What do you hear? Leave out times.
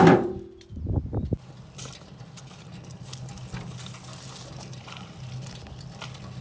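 Heavy cardboard box knocked and thumped as it is lifted and loaded.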